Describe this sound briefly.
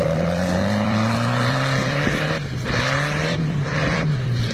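Tractor engine running at high, steady revs, its pitch stepping up and later dropping back.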